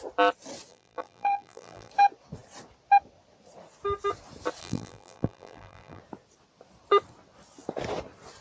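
Metal detector giving about ten short beeps at two or three different pitches, some higher and some lower, as its search coil is swept over grass.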